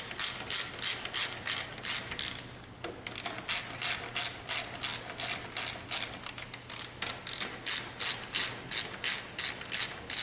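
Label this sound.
ratchet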